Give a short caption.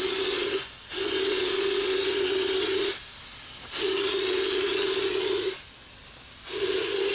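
Compressed-air spray gun spraying bedliner.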